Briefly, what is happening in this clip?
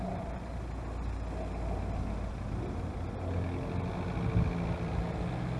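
Road traffic at a city junction, heard from a motor scooter: vehicle engines running.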